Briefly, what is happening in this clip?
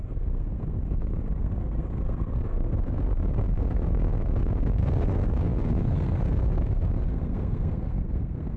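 A vehicle on the move.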